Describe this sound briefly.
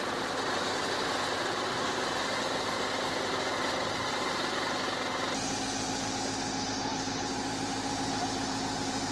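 A water-well drilling rig's engine running steadily under load while water gushes and splashes out of the freshly drilled well's casing.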